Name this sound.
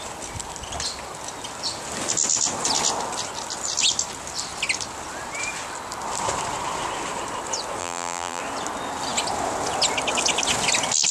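songbird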